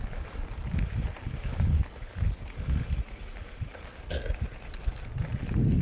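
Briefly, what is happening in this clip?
Wind buffeting the microphone over the rumble of a mountain bike being ridden, with occasional sharp clicks and rattles.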